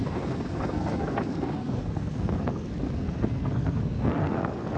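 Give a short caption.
Motorcycle engine running steadily at riding speed, with rushing air over the microphone from the moving bike.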